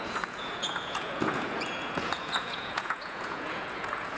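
Celluloid-type table tennis balls ticking off bats and tables, irregular sharp clicks several times a second, over the murmur of a large sports hall, with a few short high squeaks.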